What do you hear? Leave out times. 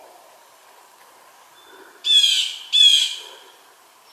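An owl hooting: a series of low hoots in two phrases, the last hoot drooping in pitch.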